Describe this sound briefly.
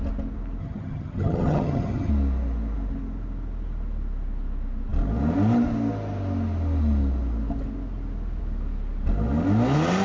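BMW 228i's turbocharged 2.0-litre four-cylinder (N20) cold-started through its factory exhaust.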